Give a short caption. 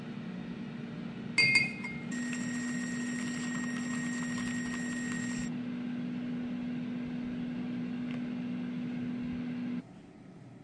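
Several sharp clinks of a spoon on a glass coffee jar and ceramic mug.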